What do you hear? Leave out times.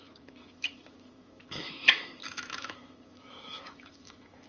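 Close-miked chewing and mouth sounds of people eating, with a few short sharp clicks of dishes or utensils.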